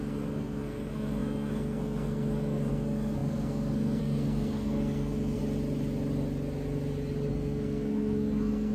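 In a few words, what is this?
boat engine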